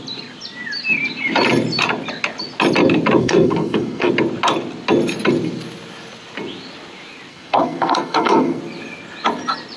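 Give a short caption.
Steel leg of a McConnel mobile sawbench being slid down and locked: irregular metal clanks, knocks and rattles from the leg, its locking pin and its chained locking screw, with some short ringing.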